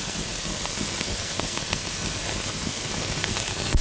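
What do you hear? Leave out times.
Steady hiss and low mains hum from an old newsreel film soundtrack, with scattered clicks and pops.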